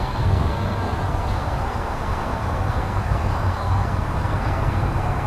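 Eastern chipmunk giving faint, repeated clucking alarm calls over a steady low rumble, after a brief loud bump right at the start.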